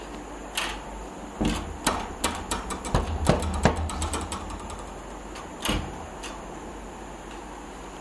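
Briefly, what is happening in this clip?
Steel sliding door bolt knocking and rattling on its metal brackets.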